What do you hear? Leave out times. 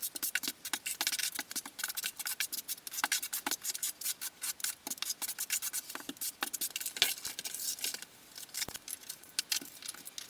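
Dense, rapid clicking and scraping of tile work: a notched trowel combing thinset on the wall and ceramic subway tiles clicking as they are set, crowded together as in time-lapse footage.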